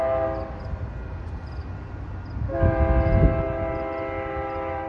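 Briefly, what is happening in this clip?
Approaching Union Pacific GE C44ACM locomotive's air horn, a chord of several notes.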